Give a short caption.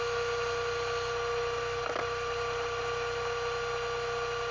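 Underwater scooter (diver propulsion vehicle) motor running with a steady electric hum heard underwater.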